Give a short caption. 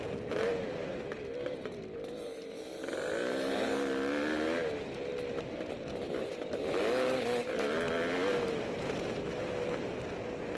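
Yamaha IT490 two-stroke single-cylinder dirt bike engine, heard from the bike, running under changing throttle.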